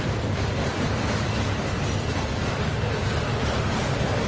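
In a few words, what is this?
freight train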